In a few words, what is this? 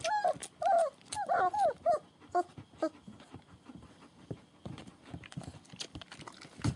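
puppy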